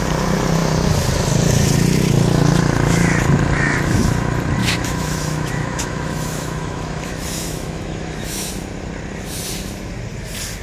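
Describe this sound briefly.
A motor vehicle passing on a wet road.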